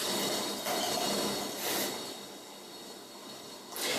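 Dark porter being poured from a bottle into a glass, a faint pouring sound that trails off about two seconds in.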